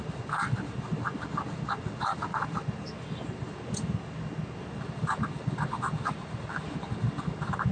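Oil paint being worked onto a stretched canvas: short, dry scratching strokes, singly and in small clusters at irregular intervals, over a low room hum.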